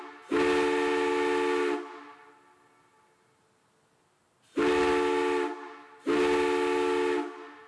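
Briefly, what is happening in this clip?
Brass chime whistle blown on compressed air.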